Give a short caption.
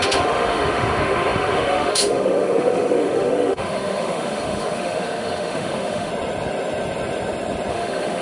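Propane-fired metal-melting furnace burner running with a steady rushing noise.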